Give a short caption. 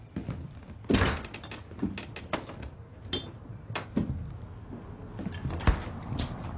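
Scattered knocks and thuds of a man moving about a kitchen and handling things.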